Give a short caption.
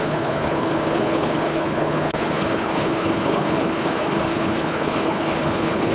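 J.P. Sauer WP311L marine piston air compressor running steadily, an even mechanical hum with no pauses or changes in speed.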